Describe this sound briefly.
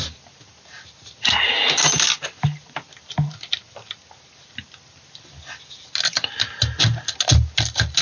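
A double-peak lock-picking rake clicking over the pins of a Brinks 30 mm brass padlock under a tension wrench.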